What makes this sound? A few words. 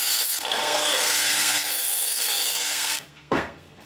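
table saw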